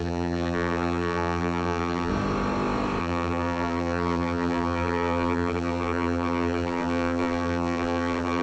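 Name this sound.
machinery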